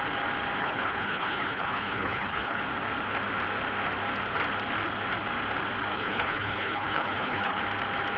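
Farm tractor engine running steadily as the tractor drives along the road.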